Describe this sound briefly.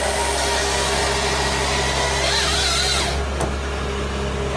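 Bobcat skid steer engine running steadily, driving a Halverson firewood processor through dry red gum.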